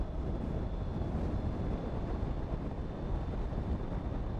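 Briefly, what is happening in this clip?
Honda CBR650R inline-four engine under way on a test ride, under a heavy rush of wind noise.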